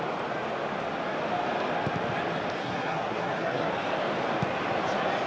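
Football stadium crowd: a steady din of many voices from the packed stands.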